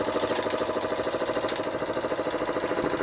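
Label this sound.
model steam engine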